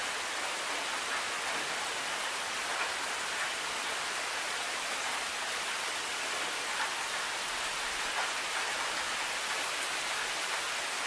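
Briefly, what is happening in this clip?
Steady heavy rain falling, an even dense hiss of drops on a hard surface.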